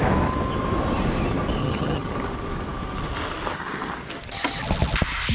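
Wind rush and road noise of a Yamaha motorcycle converted to electric drive, riding along, with a steady high whine. About four and a half seconds in this gives way to an edit transition effect: rapid clicks and a falling swoosh.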